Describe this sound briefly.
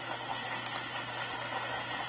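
Freight cars rolling past on steel wheels: a steady rolling rush of wheels on rail with a hissing high edge, swelling and easing slightly as the cars go by.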